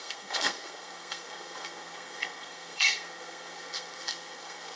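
Scattered light knocks and footsteps as someone goes to a refrigerator and reaches into it, with one sharp click about three seconds in and a smaller knock near the start, over a faint steady low hum.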